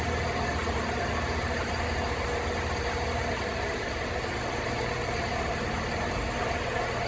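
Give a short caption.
Class 170 diesel multiple unit's underfloor diesel engine idling steadily.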